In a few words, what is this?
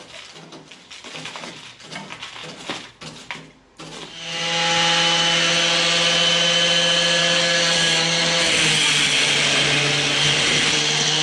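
angle grinder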